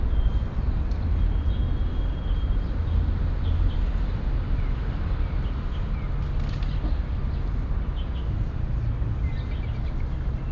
忠孝公園, Hsinchu City - in the park
Several kinds of birds sounded, in the park, Birds call, Healthy gymnastics, Binaural recordings, Sony PCM D100+ Soundman OKM II
21 September 2017, 06:07